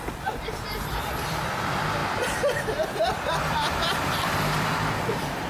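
City road traffic: a vehicle's engine hums steadily, growing stronger about one and a half seconds in, over a general traffic wash, with scattered voices of passers-by.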